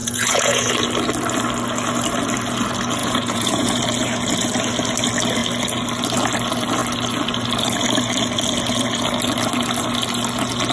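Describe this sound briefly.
Refrigerator door water dispenser running in a steady stream, splashing into a glass and over the drip tray.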